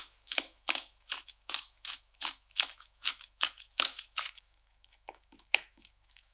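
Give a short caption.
Hand pepper mill grinding black peppercorns.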